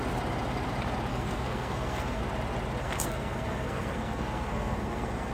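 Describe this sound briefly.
Steady low hum of an idling vehicle engine with outdoor ambience, and a few faint clicks.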